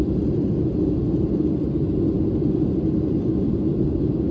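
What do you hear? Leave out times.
Steady cabin noise of an airliner in its climb after takeoff: an even, unbroken rumble of engines and airflow heard inside the passenger cabin.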